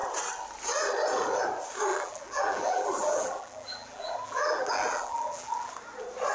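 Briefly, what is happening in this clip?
Dogs barking on and off in several short bursts.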